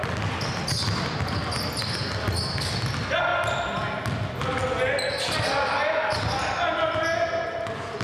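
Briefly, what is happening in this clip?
Live basketball game in a gymnasium: a basketball bouncing on the hardwood court, with players shouting and calling out to each other, echoing in the hall.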